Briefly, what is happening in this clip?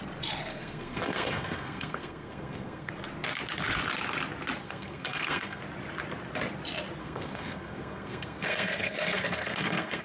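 Light clinks and taps of a glass dessert plate and cookies being handled on a stone countertop.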